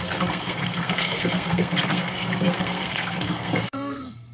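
Tap water running into a bathtub, a steady rush that cuts off suddenly about four seconds in. A brief pitched call from a serval follows.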